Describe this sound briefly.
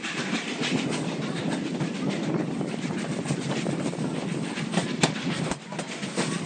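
Durango & Silverton narrow-gauge train rolling along the track, heard from on board: a steady rumble and rattle of the cars, with the wheels clicking over the rail joints.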